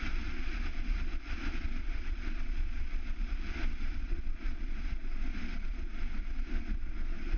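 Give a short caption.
Van's RV-7's Lycoming IO-360 four-cylinder engine and propeller running at low power as the plane rolls on a grass strip, heard from a wing-mounted camera.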